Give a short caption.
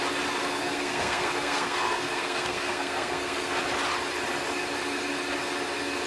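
Steady mechanical hum of a ferry's machinery: a drone of several held low tones under a steady hiss, with a few faint clicks.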